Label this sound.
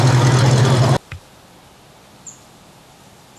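car engine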